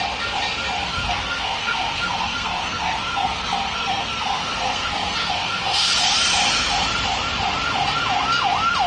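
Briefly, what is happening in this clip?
A bus's reversing warning chirper.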